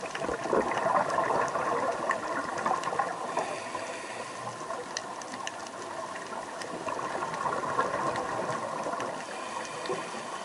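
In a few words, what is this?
scuba bubbles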